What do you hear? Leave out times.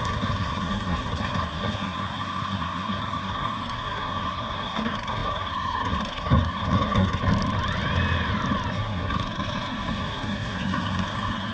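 Honda ST1300's V4 engine running steadily under way, heard from a camera on the bike, with road and wind noise.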